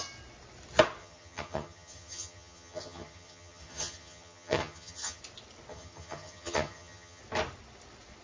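Adobong clam sauce bubbling down in a stainless steel pan over a gas flame, with about a dozen sharp, irregular pops and spits as bubbles burst and oil spatters. The sauce is being reduced toward dry and has begun to release its oil.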